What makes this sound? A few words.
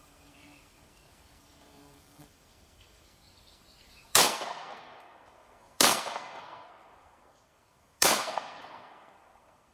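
shotgun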